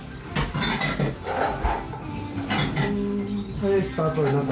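A series of sharp clicks and knocks on hard surfaces, several close together in the first second and more near the end.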